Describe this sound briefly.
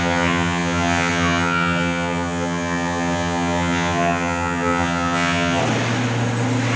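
Ice hockey game sounds in a rink: a steady low hum under scattered shouts from players and spectators.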